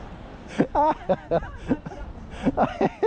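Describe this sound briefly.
People laughing: runs of short, quick chuckles.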